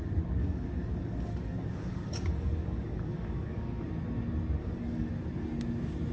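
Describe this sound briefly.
A few light clicks and taps of a Genesis G90's interior fittings being handled, over a steady low room hum.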